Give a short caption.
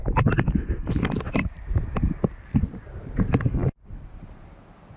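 Shallow creek water sloshing and splashing irregularly as someone wades through it, with low wind buffeting on the microphone.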